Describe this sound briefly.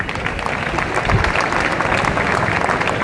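Audience applause with some crowd voices.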